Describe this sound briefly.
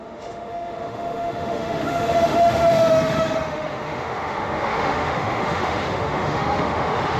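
Express passenger train hauled by a WAP7 electric locomotive passing at speed.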